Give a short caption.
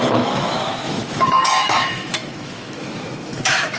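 Metal spoon clinking and scraping against a stainless steel pot while potatoes and pork ribs are stirred in their broth.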